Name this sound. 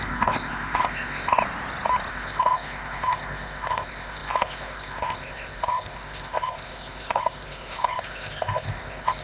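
metal detector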